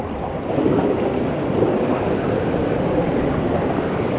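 River water rushing steadily, an even noise with no separate events.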